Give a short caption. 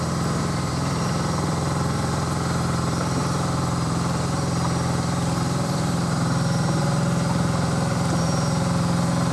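Engine running at a steady idle, a continuous low hum.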